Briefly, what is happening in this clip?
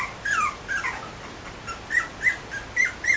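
Newborn puppies whimpering and squeaking: short, high cries that each drop in pitch, coming in quick runs with short pauses between.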